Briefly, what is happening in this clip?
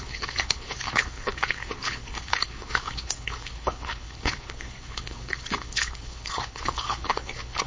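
Close-miked chewing of king crab leg meat coated in creamy Alfredo sauce: wet, sticky mouth clicks and smacks in an irregular stream, over a steady low hum.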